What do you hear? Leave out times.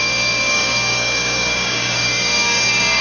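Table saw running and crosscutting a glued-up block of wood on a crosscut sled.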